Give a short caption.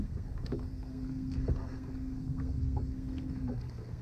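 Low rumble of wind and water lapping against a bass boat's hull.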